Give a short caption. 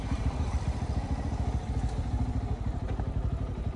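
Motorcycle engine running at low speed in slow, stop-and-go traffic, with wind and road noise.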